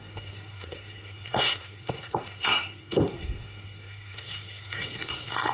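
Metal spoon stirring rice flour and water into a batter in a stainless steel bowl, with a few separate clinks and scrapes against the bowl and a rougher stretch of stirring near the end.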